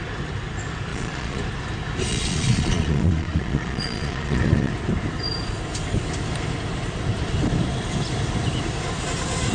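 Diesel switcher locomotive moving slowly along the track with its engine running steadily, hauling a short train. A hiss comes about two seconds in, and a few short high wheel squeaks follow around four to five seconds in and again near the end.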